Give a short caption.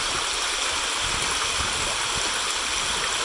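Shallow woodland brook babbling steadily over stones and small riffles, an even rushing hiss.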